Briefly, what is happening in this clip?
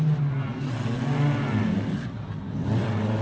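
Banger racing cars' engines running and revving, the pitch rising and falling as the throttle is worked.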